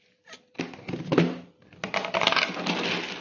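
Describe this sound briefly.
Dry cat kibble poured into a pet food bowl, the pellets rattling and clattering in two pours.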